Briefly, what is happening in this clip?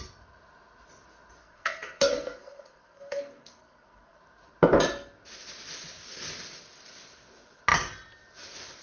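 Stainless-steel bowls and a metal colander of plums clanking and knocking against each other and the wooden counter: about half a dozen separate clanks.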